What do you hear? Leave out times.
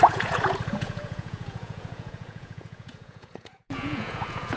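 Shallow muddy water sloshing and splashing as a conical bamboo polo fish trap is pushed down into it by hand.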